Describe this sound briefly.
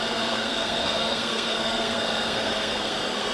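FPV quadcopter's brushless motors and propellers whining steadily, heard from on board.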